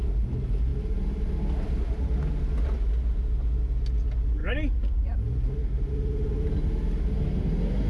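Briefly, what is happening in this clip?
Truck's swapped 6.0-litre LS V8 running under load on a climb, its revs rising and falling in two long surges over a steady heavy rumble.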